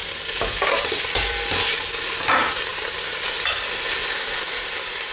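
Diced smoked pork belly (lardons) sizzling steadily as it fries in hot olive oil in an enamelled cast-iron casserole. A few short scrapes and clinks of metal tongs pushing and stirring the pieces come in the first few seconds.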